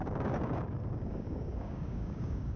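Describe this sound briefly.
Wind buffeting the microphone over the steady wash of ocean surf breaking on the shore.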